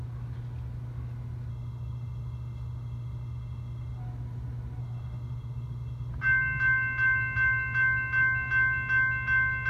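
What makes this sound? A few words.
crossing bell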